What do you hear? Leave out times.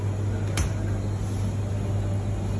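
A large butcher's knife slicing beef into thin steaks on a plastic cutting board.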